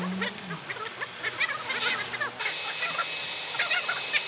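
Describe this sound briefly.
Bench masonry saw cutting a concrete paving slab.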